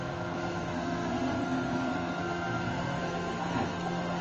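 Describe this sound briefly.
Homemade chocolate 3D printer running as it extrudes chocolate: a steady mechanical whine made of several tones that change pitch now and then as the head moves.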